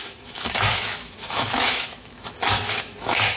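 Kitchen knife shredding white cabbage into thin strips on a wooden cutting board: a crisp crunch and a knock on the board with each of about six slices, a little under a second apart.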